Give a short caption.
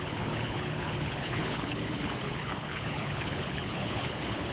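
Loud Lamborghini V10 and V12 engines of a convoy of supercars driving past, several engine notes overlapping.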